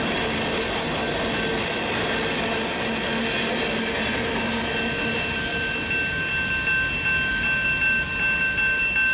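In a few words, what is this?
crossing bell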